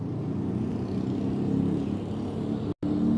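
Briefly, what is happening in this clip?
A steady low mechanical hum with wavering pitch, like a motor running in the background.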